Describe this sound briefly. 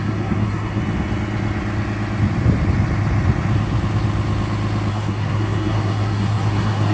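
Freightliner M2 tow truck's engine idling steadily.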